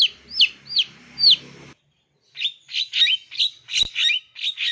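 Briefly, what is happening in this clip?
Long-tailed shrike singing.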